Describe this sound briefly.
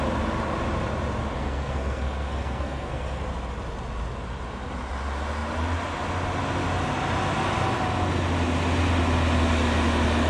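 Leitner LH500 snowcat's MAN D2866 six-cylinder diesel working under load as the machine pushes chopped maize silage with its front blade, the engine note rising and falling with the throttle.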